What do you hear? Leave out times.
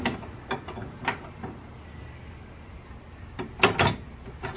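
Steel plates of a belt-grinder frame kit being fitted together by hand on a metal welding table: scattered metal clinks and knocks as the pieces slot into place.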